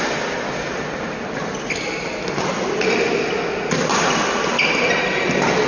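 Badminton doubles rally: rackets smack the shuttlecock every second or two, the sharpest hits about three and a half seconds in and near the end. Short high squeaks of shoes on the court mat come between the hits, and the large hall adds an echo.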